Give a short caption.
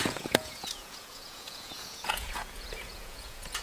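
Hands tossing and mixing sliced potatoes in a large steel bowl, with scattered clicks and rustles. A low rumble of wind on the microphone comes and goes.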